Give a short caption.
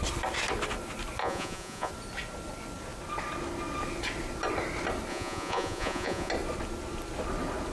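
Scattered, irregular light metallic clicks and clinks of nuts, washers and bolts being handled and fitted by hand on a steel panhard bar mount, over a faint steady hum.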